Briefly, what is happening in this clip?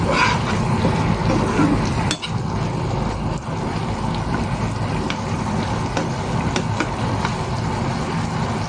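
Pork cubes frying and simmering in their juices in a nonstick frying pan, a steady sizzle, while a metal spoon stirs them and now and then clicks and scrapes against the pan.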